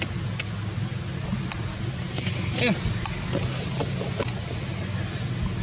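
Steady low mechanical hum, like a motor running, with scattered short sharp clicks over it.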